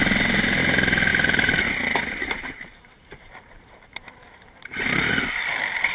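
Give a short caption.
Reciprocating saw cutting into the wooden trim of a brick archway, running in bursts.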